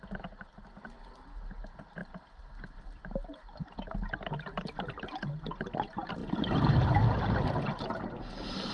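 Scuba diver's regulator heard underwater: a loud gurgling rush of exhaled bubbles about six and a half seconds in, followed by the hiss of an inhalation. Scattered small clicks and crackles run underneath.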